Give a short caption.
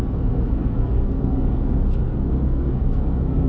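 Honda kei car on the move: steady engine hum with tyre and road noise, and a few brief clicks or knocks.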